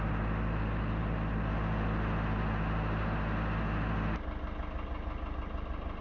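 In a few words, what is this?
tractor engine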